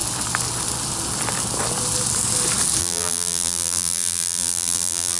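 Cheeseburger patties sizzling on the flat side of GrillGrates panels over a charcoal Weber grill, a steady hiss with occasional crackles and pops. It gets louder from about halfway through.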